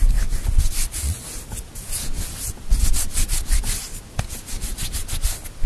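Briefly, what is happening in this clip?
Ear-licking sounds close on a binaural microphone: rapid wet mouth smacks and clicks in clusters, with low rubbing and bumping against the microphone.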